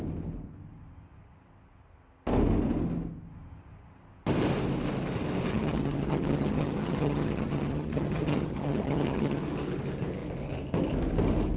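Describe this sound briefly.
Large temple drum beaten with a wooden stick: two single heavy strikes that ring out and die away.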